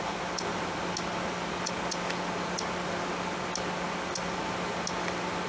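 Typing on an iPod touch's on-screen keyboard: about ten short, sharp clicks at an uneven pace, one per key press, over a faint steady hum.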